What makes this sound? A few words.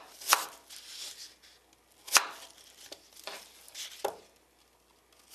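knife chopping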